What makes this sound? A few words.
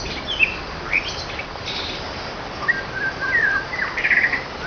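birds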